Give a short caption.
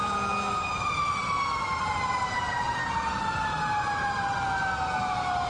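Several fire-truck sirens sounding together.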